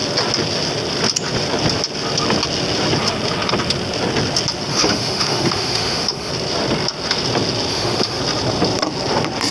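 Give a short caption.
Car driving on a wet road, heard from inside the cabin: engine and tyre hiss, with many small ticks of rain on the windscreen as the wipers sweep.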